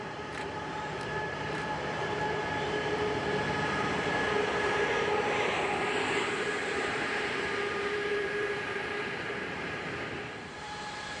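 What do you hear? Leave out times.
Amtrak Pacific Surfliner train led by a Siemens SC-44 Charger diesel-electric locomotive.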